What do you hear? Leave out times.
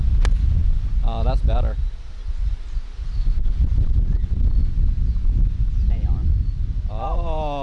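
Wind buffeting the microphone with a heavy low rumble, over scattered low voices.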